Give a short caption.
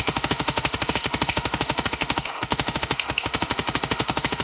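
Bob Long VIS paintball marker with a VCOM spool engine firing uncapped semi-automatic: one shot.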